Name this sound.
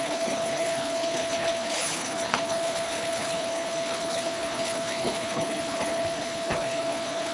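vacuum cleaner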